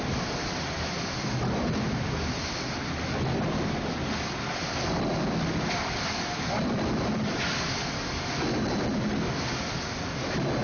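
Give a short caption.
Loud, steady mechanical noise with a rushing hiss from an industrial paper-roll shredder and the forklift feeding a roll to it; no distinct knocks or changes stand out.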